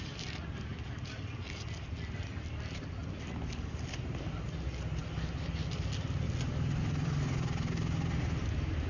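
Low rumble of a motor vehicle going by, growing louder about six and a half seconds in and easing off toward the end.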